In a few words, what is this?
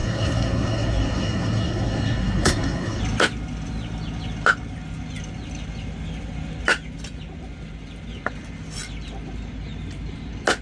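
chopping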